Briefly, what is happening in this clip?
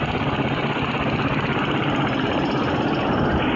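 Pet-food production line running: a steady, continuous machine drone from the conveyors and processing equipment, with no single sound standing out.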